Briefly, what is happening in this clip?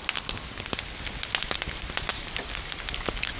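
Wood campfire burning, logs crackling with irregular sharp pops and snaps.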